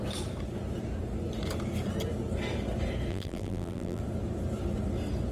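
A few sharp clinks of a fork and a ceramic soup spoon against a porcelain soup bowl as a dumpling is scooped up, over a steady low background rumble and murmur.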